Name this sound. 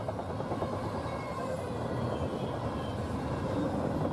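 freight train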